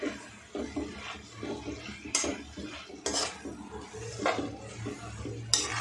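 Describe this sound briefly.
Spatula stirring amaranth greens and onions in a metal kadhai: soft rustling of the leaves broken by irregular sharp clinks and scrapes of the spatula against the pan.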